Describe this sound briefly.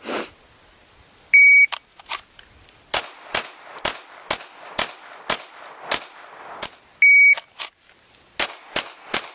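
A shot timer beeps with one sharp tone, and a pistol fires a quick string of about a dozen shots.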